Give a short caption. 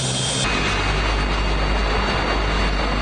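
AgustaWestland AW139 helicopter's twin turboshaft engines and rotor running, heard from the cockpit: a steady high turbine whine over a low rotor hum.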